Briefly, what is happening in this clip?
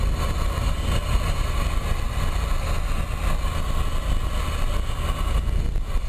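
Cab noise of a 2005 Fiat Ducato turbo-diesel camper at motorway speed: a steady engine and road rumble with a hiss over it.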